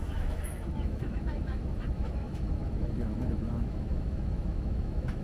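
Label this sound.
jet engine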